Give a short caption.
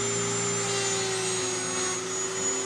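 Dremel rotary tool running at steady high speed with a larger burr, boring into a thin wooden lure body.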